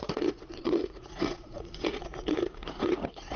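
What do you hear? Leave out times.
Close-miked crunching and chewing of crunchy sweet food.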